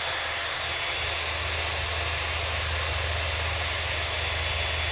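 Cordless drill running at a steady speed, spinning an unpowered brushless RC motor clamped in its chuck, with a steady high whine.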